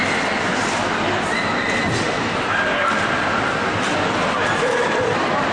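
Busy dog show hall: people talking all around, with dogs barking and whining in the background.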